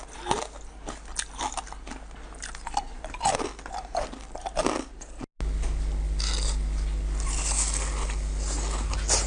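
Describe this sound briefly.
Close-miked crunching bites into frozen jelly and ice cubes, with irregular sharp cracks between stretches of chewing.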